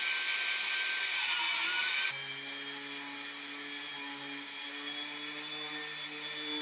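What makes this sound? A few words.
table saw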